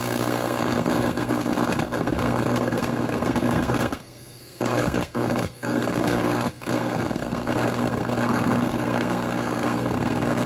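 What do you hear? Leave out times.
AC TIG welding arc from a vintage Miller Econotig welder on quarter-inch aluminum.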